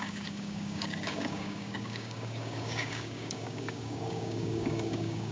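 Steady low engine-like hum made of a few held tones, with a deeper tone joining about one and a half seconds in, and faint scattered small clicks over it.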